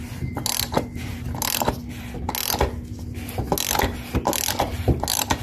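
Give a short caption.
Ratchet wrench clicking as it unscrews the oil filter housing cap on a BMW N20 four-cylinder engine.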